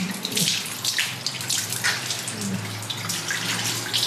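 Tap running into a sink, with irregular splashes as a face is washed with the hands.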